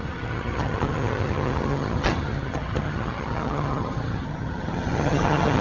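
Road vehicle noise: a vehicle passes close by, its sound swelling and fading near the end, over a steady background of traffic. A single sharp knock about two seconds in.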